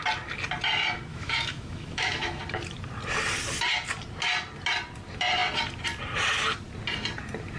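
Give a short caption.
Close-up eating noises: noodles slurped straight off a metal tray, with wooden chopsticks repeatedly clicking and scraping against the metal.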